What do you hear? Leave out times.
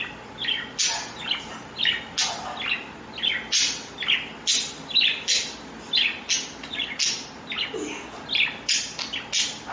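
Pet budgerigars chirping.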